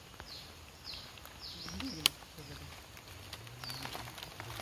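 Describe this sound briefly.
Small bird giving short, high, downward-sliding chirps, repeated at irregular intervals in a quiet forest.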